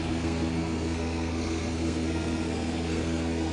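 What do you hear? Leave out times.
Carpet-cleaning hot-water extraction machine running steadily, a continuous hum and hiss of its vacuum drawing through the wand as it sprays and sucks back water from carpet tiles.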